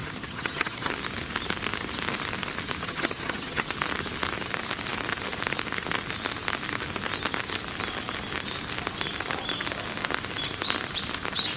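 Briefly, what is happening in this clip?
Steady rain falling.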